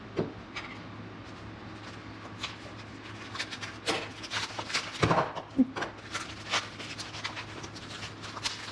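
Packing paper rustling and crinkling as small reloading-press parts are unwrapped, with a few sharp knocks of metal parts set down on a steel bench top, the loudest about halfway through. A steady low hum runs underneath.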